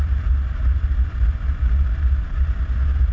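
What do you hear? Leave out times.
2009 Harley-Davidson Dyna Super Glide's Twin Cam 96 V-twin engine running steadily while the bike cruises along the road, heard from a handlebar-mounted camera; the sound is deep and even throughout.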